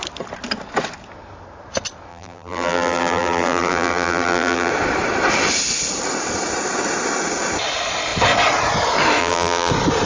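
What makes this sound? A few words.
torch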